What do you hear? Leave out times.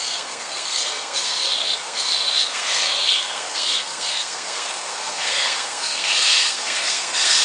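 Short irregular rasping rustles, one after another, of hands handling and tugging the edge of an animal hide stretched on a wooden pole frame.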